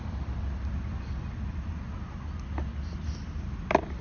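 Outdoor background of a steady high insect drone over a low rumble, with a small click about two and a half seconds in and a sharper click near the end as hands work a knife, fish bait and a plastic tackle box.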